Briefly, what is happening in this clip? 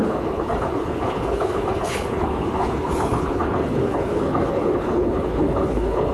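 Steady running noise inside a Czech Railways class 814.2 RegioNova diesel railcar under way: a low drone from the engine and the wheels on the rails, with occasional short clicks.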